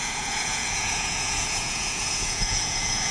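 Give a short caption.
F/A-18 jet engines whining steadily on a carrier flight deck.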